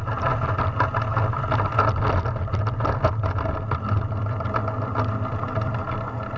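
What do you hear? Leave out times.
A drift trike rolling fast down an asphalt road: a loud, steady hum of the wheels on the road surface, with frequent small rattles and knocks from the frame.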